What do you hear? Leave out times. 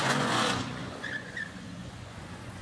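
Car engine revving up and down over and over with tyres squealing as the car spins donuts.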